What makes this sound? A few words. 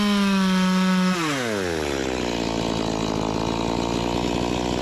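chainsaw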